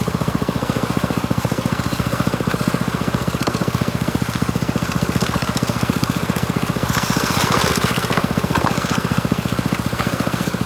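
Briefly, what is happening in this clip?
Small engine-driven water pump running at a steady speed, with water rushing through a Gold Hog Piglet high banker. A few sharp clicks are heard, and there is a brief louder rush late on.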